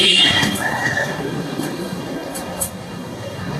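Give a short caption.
A road vehicle passing.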